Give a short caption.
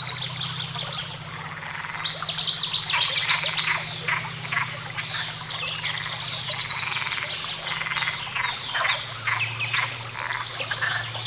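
Outdoor wetland wildlife calls.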